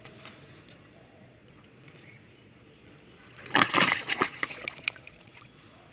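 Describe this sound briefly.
Live fish flapping in a wet cast net while it is handled to pick them out.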